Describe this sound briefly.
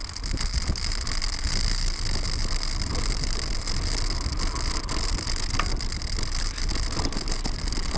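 Mountain bike riding over a dry dirt and gravel track: tyres rolling on the loose surface, with many small knocks and rattles from the bike over the bumps. Wind noise on the camera microphone runs through it.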